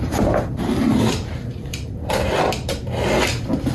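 Cardboard shipping box being handled and set down on a table: a few soft knocks and rubbing scrapes of cardboard.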